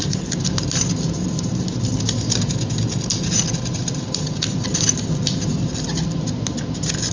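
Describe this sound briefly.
A cleaning tool scrubbing the surface of an HP EliteBook 840 motherboard, clearing the solder residue where a shorted capacitor was removed.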